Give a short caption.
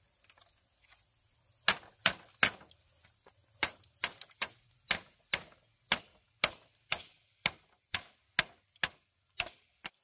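Split bamboo strips clacking and scraping against each other as they are woven over and under into a flat mat.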